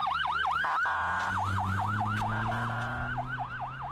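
Civil Defense ambulance siren sounding loudly, switching between a rapid warble and a quick repeating up-and-down yelp, with a low steady engine drone beneath.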